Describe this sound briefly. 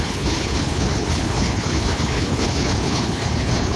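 A freight train of tank cars and covered hoppers rolling past, its steel wheels clattering over the rail in a steady rumble.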